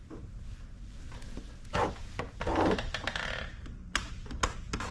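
Squeegee dragged over wet paint protection film, pushing the solution out from under it in a couple of rubbing strokes, followed about four seconds in by a run of sharp clicks and taps.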